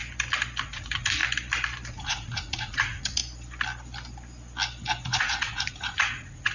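Computer keyboard being tapped: irregular, quick key clicks, several a second, over a faint steady hum.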